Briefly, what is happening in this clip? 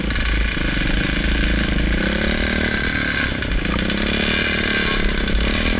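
Off-road motorcycle engines running and revving, their pitch wavering up and down.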